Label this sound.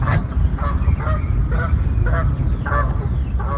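goose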